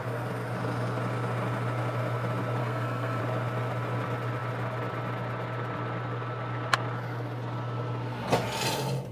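Metal lathe running under cut, a tool bit turning the outside perimeter of a cast zinc-alloy (ZA-12) hand wheel: a steady motor hum with an even cutting hiss. There is a sharp click about six and a half seconds in and a brief rush of noise near the end.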